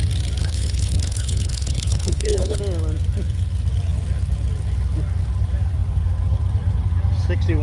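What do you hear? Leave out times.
Hot-rodded 1928 Dodge with an exposed engine and open zoomie headers, running with a deep, steady low rumble as it drives off.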